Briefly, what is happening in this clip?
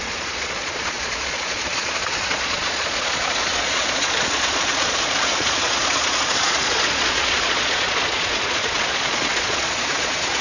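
Small waterfall splashing down over mossy rocks: a steady rush of falling water.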